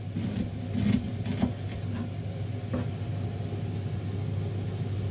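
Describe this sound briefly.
Kitchen knife slicing fresh ginger root on a bamboo cutting board.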